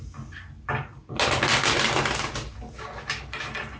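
A deck of tarot cards being shuffled by hand: a dense run of rapid card flicks about one and a half seconds in, lasting about a second, with a few scattered flicks around it.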